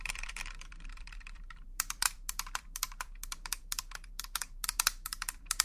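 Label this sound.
plastic tapping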